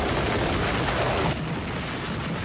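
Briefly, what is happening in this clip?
Loud, rumbling crash noise of a train smashing into a car and shoving the wreck along the rails.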